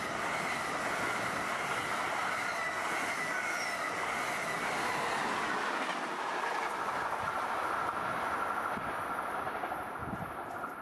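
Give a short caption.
NJ Transit equipment train passing at speed close by, a Multilevel cab car leading with an ALP-46A electric locomotive and a GP40-2 diesel behind.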